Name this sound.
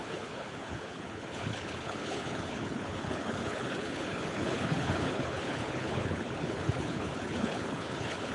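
sea waves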